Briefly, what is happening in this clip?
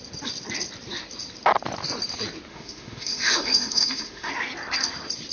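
A Pomeranian and a puppy at play.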